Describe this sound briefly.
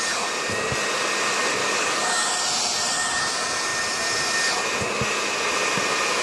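A Worx WG506 electric leaf blower runs steadily, blowing through a 3-inch PVC pipe, with a thin high whine over the rush of air.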